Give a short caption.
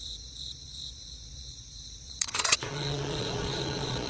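Tractor engine running in several abruptly cut stretches.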